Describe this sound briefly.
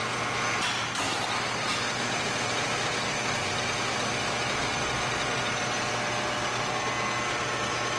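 Hardinge HLV-H toolroom lathe running steadily under power, a constant mechanical hum with several held tones.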